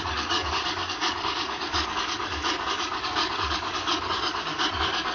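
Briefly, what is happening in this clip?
Model trains running on a layout: a steady rumble with fast, continuous clicking of wheels on the track.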